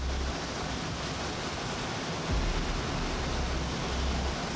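Hurricane-force wind and driving rain, a loud steady rush of noise, with gusts buffeting the microphone as low rumbles about three times.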